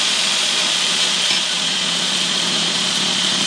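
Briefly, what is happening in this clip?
Handheld angle grinder running steadily with a high whine, its disc grinding down the deformed end of a boat's rudder shaft.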